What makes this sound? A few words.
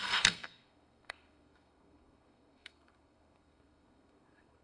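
power drill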